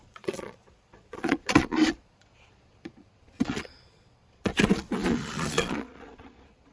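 Hard plastic Halloween cauldrons and a thin curved liner being handled: a few sharp knocks and clatters, the loudest cluster about one and a half seconds in. Near the end comes a longer scraping rustle as the items are shifted among the box contents.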